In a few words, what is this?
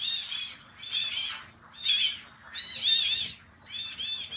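animal chorus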